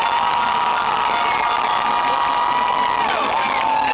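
A large crowd cheering and shouting. Over it, a long, steady, high-pitched hold runs for about three seconds, then drops in pitch.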